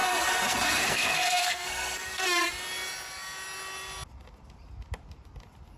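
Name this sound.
electric screwdriver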